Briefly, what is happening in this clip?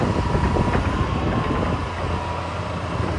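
Tracked hydraulic excavator working.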